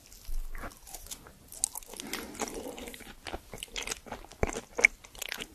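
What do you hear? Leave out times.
Close-miked eating: biting and chewing of soft white desserts, with small sharp clicks and wet mouth sounds.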